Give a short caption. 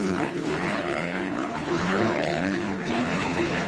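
Motocross bike engines revving, their pitch rising and falling again and again as the riders open and close the throttle and shift.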